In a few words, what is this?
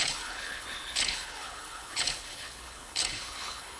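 clock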